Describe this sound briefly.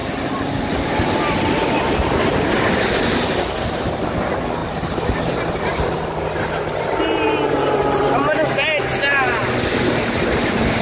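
Steady wind on the microphone over beach surf, with the faint, slowly shifting drone of propeller aerobatic planes overhead.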